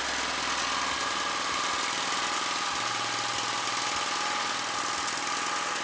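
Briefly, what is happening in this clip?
Small single-cylinder petrol engine of a garden cultivator running steadily at idle, its carburetor just repaired.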